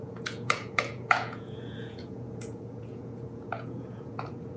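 Sharp clicks and taps of a silicone spatula knocking against a measuring cup and the rim of a metal mixing bowl as mayonnaise is scraped out: four quick ones in the first second and a half, then a few scattered taps. A steady low hum runs underneath.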